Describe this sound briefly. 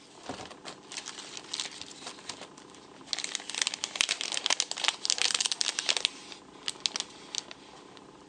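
Clear plastic wrappers on individually wrapped chocolates crinkling as they are handled in their box.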